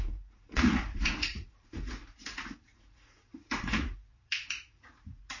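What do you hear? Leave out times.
Clear plastic storage box knocked and shoved about by a dog nosing into it: irregular hollow plastic knocks and clatters.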